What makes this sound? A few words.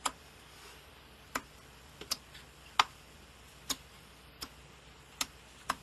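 slime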